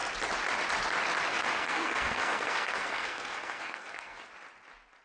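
Audience applauding after a speech, fading out over the last few seconds and gone shortly before the end.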